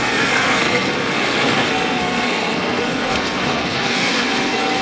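Case 1818 skid steer with its self-powered snowblower attachment, driven by a 13 hp Honda-clone engine, running steadily as a constant engine drone.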